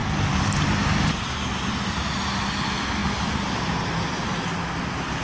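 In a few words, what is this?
ambient noise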